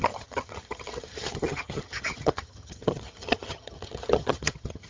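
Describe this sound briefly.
MIRA Safety CM-8M rubber full-face respirator being pulled onto the face and its head-harness straps tugged tight: irregular knocks, rustles and rubbing of rubber and webbing.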